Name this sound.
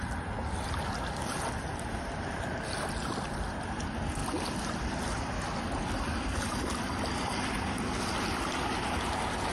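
lapping water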